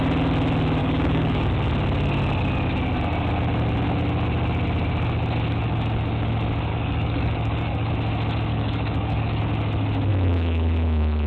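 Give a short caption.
Sandrail engine running hard as the buggy drives over sand dunes.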